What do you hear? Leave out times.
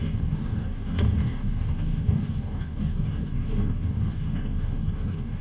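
Truck driving on a snowy road, heard from a camera mounted on its hood: a steady low rumble of engine and wind noise, with a few faint clicks.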